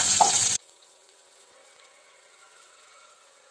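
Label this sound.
frying onion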